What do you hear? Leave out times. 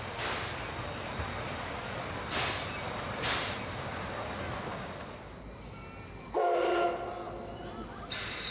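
C56-class steam locomotive moving slowly with a few soft, irregular exhaust puffs.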